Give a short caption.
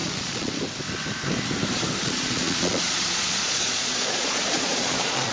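Land Rover Discovery engine working under load as the 4x4 drives through a muddy water-filled hole, over a constant rushing hiss of churned water and wind on the microphone.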